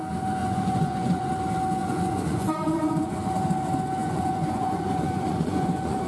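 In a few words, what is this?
train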